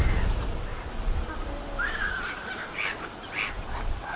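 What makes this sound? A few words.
waterbirds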